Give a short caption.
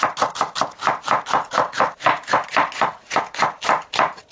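A kitchen knife chopping vegetables on a cutting board in quick, even strokes.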